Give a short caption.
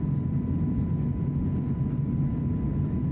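Airbus A350-900's Rolls-Royce Trent XWB engines at low taxi thrust, heard inside the cabin as a steady hum with a thin whine on top.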